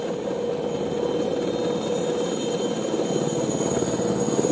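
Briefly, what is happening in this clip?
Large helicopter approaching: a steady turbine whine over rotor noise, growing steadily louder as it comes in low toward the camera.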